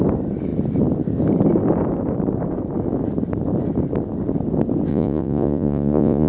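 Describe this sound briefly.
Husqvarna dirt bike engine running at low revs, heard muffled with wind noise on the helmet mic. A scatter of knocks and rattles comes through as the bike rolls over rough ground.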